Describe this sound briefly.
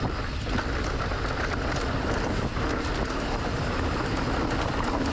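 Wind buffeting the microphone over the steady rough rumble and rattle of a mountain bike riding fast down a trail.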